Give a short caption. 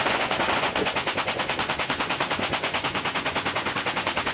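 Many machine guns firing full-auto at once: a continuous dense crackle of overlapping shots.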